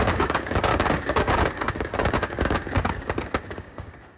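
Firecrackers packed inside a burning Ravan effigy going off in a rapid, dense string of bangs. The bangs thin out and fade toward the end.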